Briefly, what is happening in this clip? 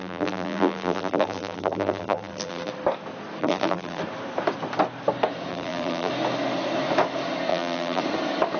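Irregular clicks and knocks from hot pulled sugar being stretched and worked by gloved hands on a steel tray while making sai mai floss.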